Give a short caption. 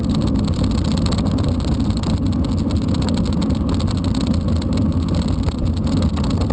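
Steady low rumble of wind buffeting an action camera's microphone, mixed with tyre noise from a mountain bike rolling over a dirt road.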